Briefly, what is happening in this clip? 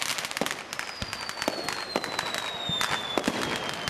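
Fireworks going off at ground level.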